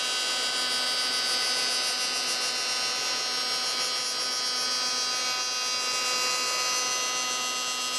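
Corded electric power planer running at full speed, its cutterhead shaving the edge of a wooden stool board to a scribed line: a steady whine over an even hiss of cutting. The cut starts deepest and the plane is tipped out to a shallower cut as it comes to zero.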